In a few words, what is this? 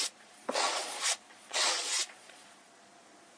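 suede brush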